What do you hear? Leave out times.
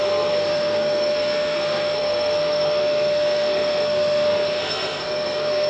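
Canister vacuum cleaner running steadily: a constant whine over the rush of suction air.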